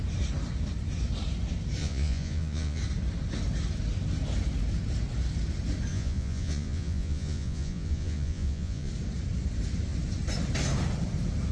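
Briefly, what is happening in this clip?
Freight train of tank cars and covered hopper cars rolling past: a steady low rumble of steel wheels on rail.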